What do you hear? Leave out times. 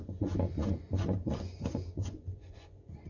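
Grips and an adjustable spanner clicking and knocking against the nuts of flexible tap connectors as they are loosened off the old kitchen tap.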